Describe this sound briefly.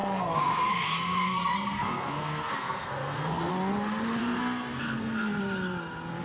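Suzuki Swift rally car driven hard, its engine revving up and dropping back again and again through gear changes and lifts for corners, with tyres squealing on the turns.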